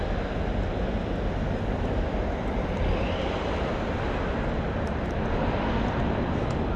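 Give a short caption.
Steady rumble of busy city street traffic, passing vehicles blending into a continuous noise.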